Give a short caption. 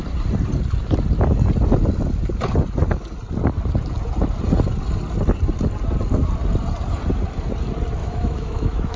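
Wind buffeting the microphone over choppy open water, with waves splashing against a drifting boat; a loud, steady rumble with irregular gusts and slaps.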